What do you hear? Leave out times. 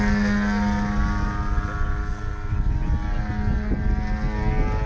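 Engine and propeller of a large radio-controlled aerobatic model plane hovering nose-up, the pitch wavering up and down as the throttle is worked to hold the hover.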